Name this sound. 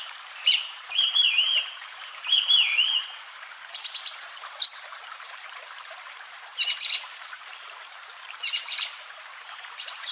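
bird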